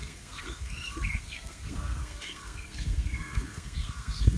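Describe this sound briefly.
Birds calling in quick short chirps over a low rumble.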